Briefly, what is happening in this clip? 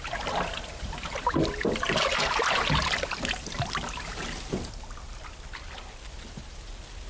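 Bathwater splashing and trickling in a tub as someone scoops it over her shoulders.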